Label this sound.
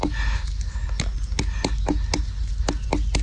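wood tapping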